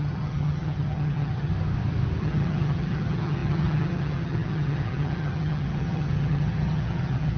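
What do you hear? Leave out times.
Diesel locomotive hauling a rolling-stock transfer train, approaching slowly with a low engine rumble mixed with road traffic noise at the level crossing.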